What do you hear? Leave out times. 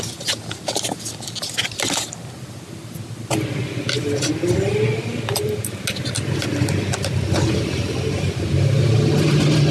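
Chunky plastic construction-toy pieces clicking and rattling as they are handled and snapped together: a frame, pegs and gears being fitted onto an axle. The clicks come irregularly, some in quick clusters, over a faint low hum.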